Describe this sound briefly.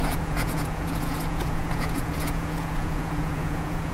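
Sharpie Pen writing cursive on lined notebook paper: quiet, irregular scratches and ticks of the tip against the paper, one for each stroke and letter.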